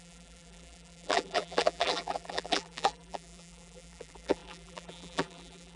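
Camcorder being handled: a quick run of sharp clicks and knocks from fingers and the camera body, starting about a second in, then a few scattered clicks.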